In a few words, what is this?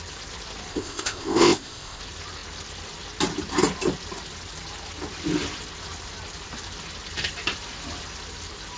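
frying pan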